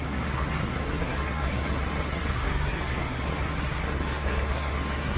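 A passenger launch's engine running steadily: a constant low drone with an even rushing noise over it.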